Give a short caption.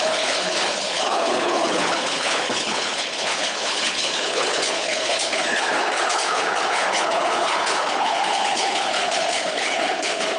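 Matterhorn Bobsleds roller coaster car running along its steel track: a continuous rushing clatter of wheels on rail.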